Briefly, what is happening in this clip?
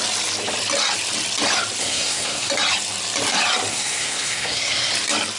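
Metal spatula stirring and scraping potatoes and pointed gourd in a nonstick kadai, with a steady frying sizzle from the spiced oil and frequent sharp scrapes and clicks.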